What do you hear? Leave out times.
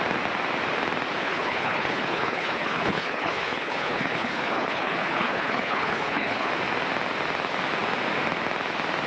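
Steady, even hiss on the Cessna 152's cockpit radio and intercom audio, with no transmissions and no clear engine note.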